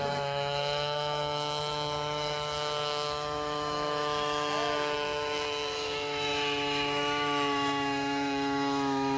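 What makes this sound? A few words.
model airplane engine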